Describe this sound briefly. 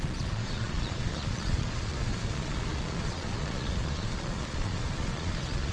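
Steady outdoor ambience: a constant low noise, with scattered faint, short bird chirps high above it.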